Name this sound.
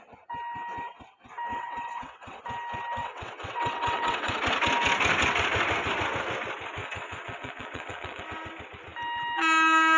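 train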